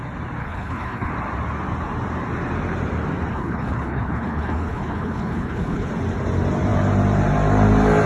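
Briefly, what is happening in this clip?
Road traffic hum.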